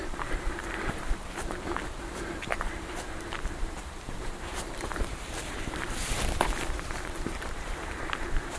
“Sunsetsound 2020, Levice” a soundwalk in four movements: September 5th & December 21st 2020. SCROLL DOWN FOR MORE INFOS - “Sunsetsound 2020, Levice” a soundwalk in four movements: third Movement
Cuneo, Piemonte, Italia, December 2020